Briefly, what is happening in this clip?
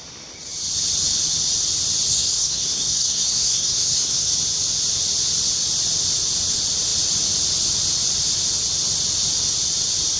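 A steady, high-pitched insect chorus, a continuous shrill drone of the kind tropical forest insects make.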